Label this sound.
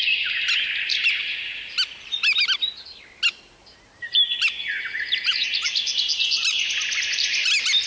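bird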